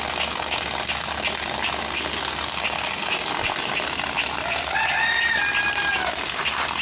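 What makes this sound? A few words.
rooster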